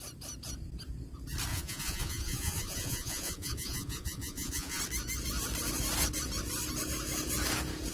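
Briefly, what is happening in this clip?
Dry grass and reed stems rustling and scraping as an adult lesser coucal pushes through them to its nest, over a steady hiss.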